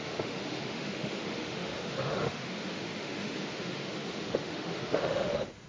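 Chef's knife slicing through raw beef on a wooden cutting board, with a few soft knocks of the blade, under a steady rushing hiss that cuts off suddenly near the end.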